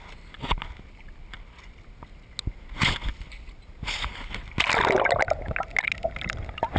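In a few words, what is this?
water splashing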